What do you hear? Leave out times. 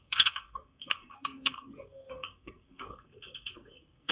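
Irregular small metal clicks and taps of a hand tool and loose parts against a clutch master cylinder and pedal bracket while it is taken apart.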